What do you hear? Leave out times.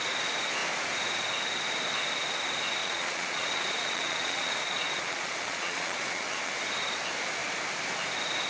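Heavy rain falling steadily over a rushing river, an even, unbroken wash of water noise.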